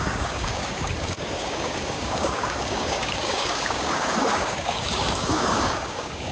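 Small lake waves lapping and splashing against shoreline rocks, in soft irregular swashes every second or so.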